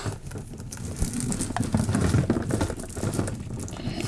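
Cables rustling and knocking irregularly as they are handled behind a games console, with a few small clicks.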